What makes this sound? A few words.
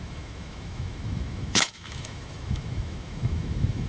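air rifle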